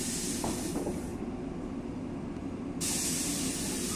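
LiAZ 6213.22 articulated bus with its engine running under a low rumble, and long hisses of compressed air from its pneumatic system that cut in and out sharply: one stops about one and a half seconds in and another starts about three seconds in.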